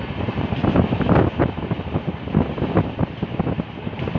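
Wind buffeting the microphone held out of a moving passenger train's window, over the train's running rumble, in irregular gusts.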